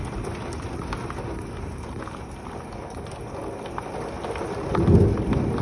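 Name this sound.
thunderstorm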